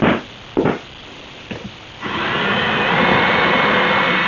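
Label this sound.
cordless drill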